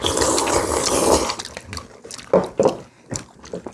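A person slurping kimchi kalguksu noodles in one long slurp of about a second and a half, followed by chewing and small clicks of metal chopsticks.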